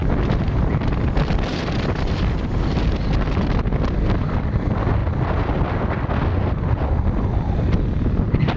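Wind blasting the microphone of a camera riding on a moving motorcycle: a loud, steady rush heaviest in the low end, with no clear engine note.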